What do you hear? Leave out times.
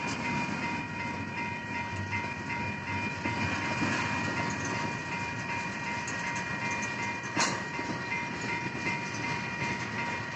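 Freight train of tank cars rolling slowly through a grade crossing, its wheels rumbling and clacking over the rails.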